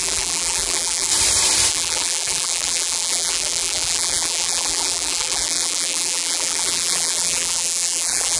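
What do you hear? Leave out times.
Diced food sizzling in oil in a frying pan as it is stir-fried: a steady hiss throughout.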